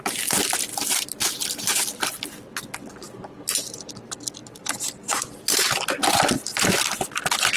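Cellophane shrink wrap on a cardboard trading-card box being cut with a box cutter and torn off, crinkling and crackling in irregular bursts, with a sharp click about halfway through.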